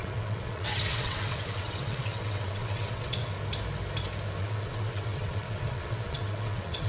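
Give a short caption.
Eggs being beaten in a bowl: a quick, even run of clicks of a utensil against the bowl.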